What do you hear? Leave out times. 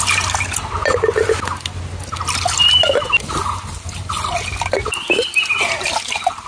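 Water poured from a cup into small clay pots, splashing and dripping, with a few sharp clinks as clay lids are set on the pots.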